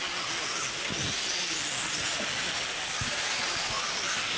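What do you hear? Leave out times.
Electric four-wheel-drive RC off-road cars racing on a dirt track: a steady high hiss of motors and tyres.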